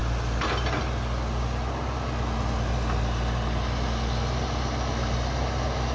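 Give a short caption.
Hitachi hydraulic excavator's diesel engine running steadily at work, its note shifting slightly now and then. A handful of sharp clanks are spread through it.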